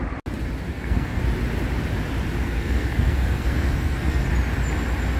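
Steady low rumble of road traffic, broken by a brief cut-out about half a second in.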